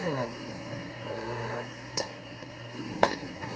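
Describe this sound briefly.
A Spectra wearable breast pump and an Imani i2 Plus running together in expression mode at level 5. Their motors make a repeating whine that rises and falls with each suction cycle over a steady low hum.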